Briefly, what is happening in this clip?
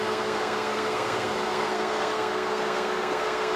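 Clausing Kondia CNC knee mill's spindle and end mill cutting a metal test block: a steady, even machine tone that holds one pitch.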